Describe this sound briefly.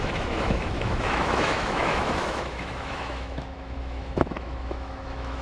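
Wind buffeting the microphone with a rushing hiss during a ski run.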